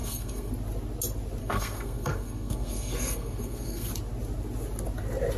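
A few faint clicks and taps of a stainless steel bench scraper on a granite countertop as sticky dough is cut and handled, over a low steady hum.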